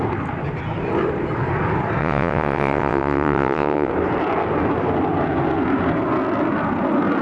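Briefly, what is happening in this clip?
Jet noise from an F-16D Fighting Falcon's afterburning turbofan in display flight overhead.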